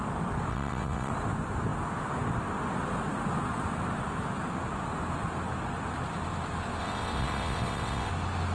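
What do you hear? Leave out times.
Kanto Railway KiHa 2100 diesel railcar approaching and passing close by.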